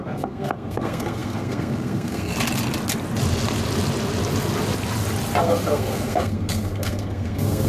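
A metal meat mallet pounds a fish fillet through plastic film, about six quick, evenly spaced strikes, followed by food sizzling steadily over high heat, with a short clatter of utensils about five and a half seconds in.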